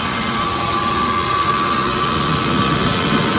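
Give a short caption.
Hydraulic scrap metal baler's power unit running.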